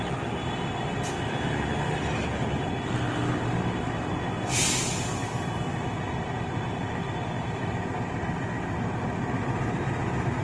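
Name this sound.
diesel locomotive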